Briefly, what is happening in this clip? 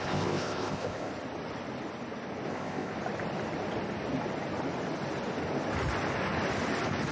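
Stream water rushing over rocks below a small waterfall, a steady wash of noise.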